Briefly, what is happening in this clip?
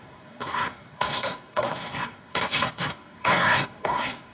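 Steel spoon scraping and clinking against steel bowls while chopped tomatoes are scooped out of one bowl and tipped into batter in another: a string of short, irregular scrapes and taps.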